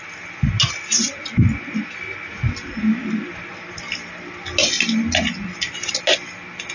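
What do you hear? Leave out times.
A person eating rice by hand from a stainless steel plate: chewing with scattered sharp smacking clicks, in a few clusters, and soft low knocks.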